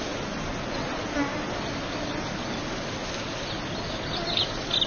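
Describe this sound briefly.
Steady high-pitched drone of insects in a forest.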